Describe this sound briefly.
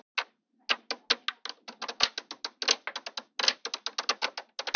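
Small magnetic balls clicking and snapping together as they are handled and pressed into place.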